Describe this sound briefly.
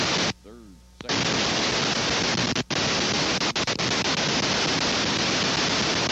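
Steady, loud hiss like static from an old analogue videotape soundtrack.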